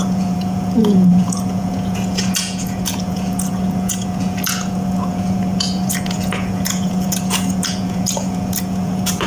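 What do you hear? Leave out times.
Chewing and crunching of crispy fried chicken, with many short sharp clicks and smacks scattered throughout, over a steady low electrical hum.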